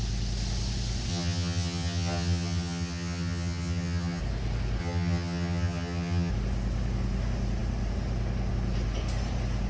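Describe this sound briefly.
Touchless automatic car wash at work: high-pressure water jets hissing over a side-by-side UTV against a steady low mechanical hum.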